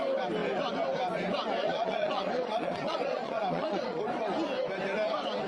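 People praying aloud at the same time, several voices overlapping without a pause.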